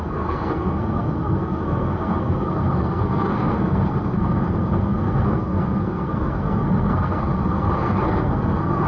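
Motorcycle riding along a road, heard from the rider's own camera: steady engine and road noise.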